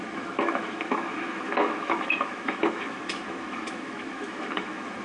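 Irregular sharp knocks of tennis balls being hit by rackets and bouncing on a hard court, a dozen or so spread unevenly, with a brief high squeak about two seconds in.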